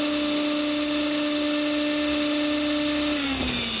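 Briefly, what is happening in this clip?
Electric RC helicopter (Trex 600E Pro) heard from its onboard camera: the motor and rotor make a steady high whine.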